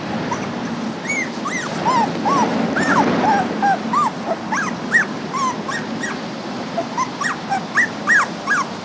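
Puppies whimpering: a run of short, high whines that each rise and fall, two or three a second.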